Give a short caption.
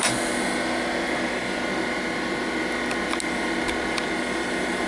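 Steady fan hum of a running IBM PC RT 6150, with a few sharp key clicks from its IBM Model M keyboard.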